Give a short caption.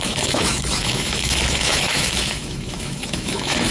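Padded Priority Mail envelope being torn and crinkled open by hand: irregular crackling and rustling.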